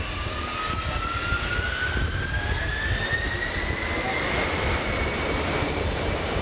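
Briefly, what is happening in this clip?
Boeing 767-300ER jet engines spooling up.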